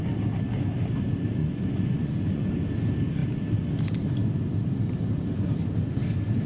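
Steady cabin noise of an Airbus A350-900 in flight, heard from a window seat: a constant low rumble of airflow and its Rolls-Royce Trent XWB engines, with a faint steady whine above it. A couple of faint clicks come about three and a half seconds in.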